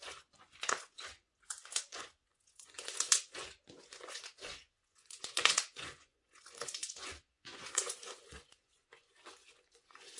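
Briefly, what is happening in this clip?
Hands squeezing and kneading a sticky, bead-filled glitter slime.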